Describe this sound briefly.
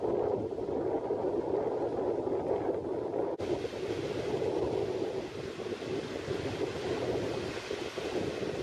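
Strong onshore wind buffeting the microphone, a steady heavy rush, over breaking surf on a shingle beach.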